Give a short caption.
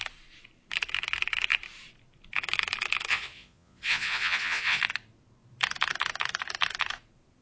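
Fast typing on the MC-76K "Fat Boy" mechanical keyboard, with lubed vintage Cherry MX Black linear switches and tall SA-profile keycaps in an aluminium-top case with no sound dampening.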